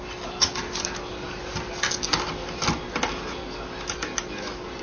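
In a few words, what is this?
laptop disassembly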